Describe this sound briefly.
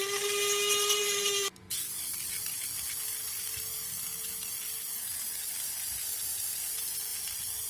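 Paint spraying in long, steady spells of hiss.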